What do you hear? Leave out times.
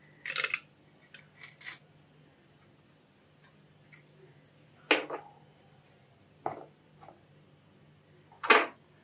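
Handling noise from unboxing an LED flood light panel: scattered clicks and taps as the panel, its backing plate and the box are picked up and set down.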